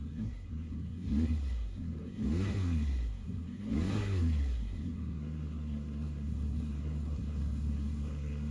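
Can-Am Maverick X3 Turbo RR's turbocharged three-cylinder engine idling in park, then revved in four short blips that each rise and fall, the last two the highest and loudest, before it settles back to a steady idle about five seconds in.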